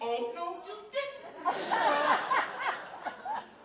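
A man's voice speaking briefly, then a room of people laughing from about one and a half seconds in, dying away near the end.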